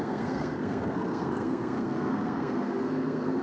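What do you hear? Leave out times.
Several BriSCA F1 stock cars' V8 engines running together, a loud steady wall of engine noise as the pack circles the track.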